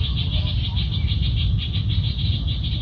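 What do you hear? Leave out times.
Forest ambience: a steady, high-pitched insect chorus, with a few short, very high bird chirps over a low rumble.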